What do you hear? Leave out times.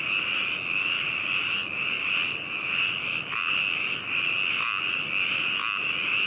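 A dense chorus of frogs calling steadily. A few nearer single calls stand out above it.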